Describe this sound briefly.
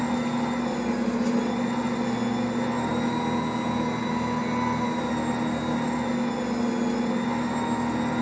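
Ankarsrum Assistent stand mixer running steadily with a low hum while its dough hook kneads bread dough in the turning steel bowl.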